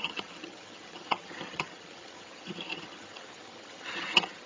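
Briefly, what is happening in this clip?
Scattered sharp clicks and taps.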